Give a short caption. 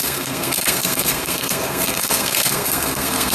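Foil and plastic drink-mix packets rustling and crinkling as they are handled and slid across a table.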